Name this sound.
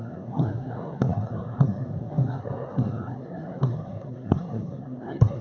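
basketball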